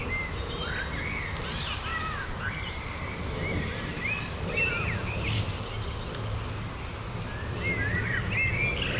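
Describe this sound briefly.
Woodland birdsong: many small birds chirping and singing in quick, overlapping short phrases over a steady low background hum.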